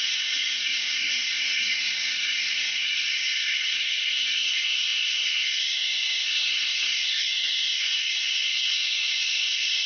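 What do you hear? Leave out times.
Cox Medallion .051 two-stroke model glow engine with an RC carburettor running at a high-pitched scream.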